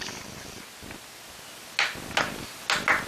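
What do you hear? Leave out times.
Countertop vacuum sealer being closed on a plastic bag.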